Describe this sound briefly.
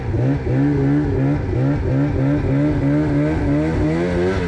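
Snowmobile engine running under throttle through snow.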